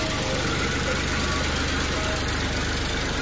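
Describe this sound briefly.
Diesel tractor-style engine running steadily, with a low knocking beat.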